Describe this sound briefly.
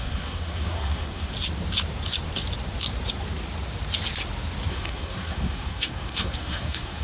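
A fine-tooth plastic comb scratching across the scalp between braids to loosen dandruff flakes.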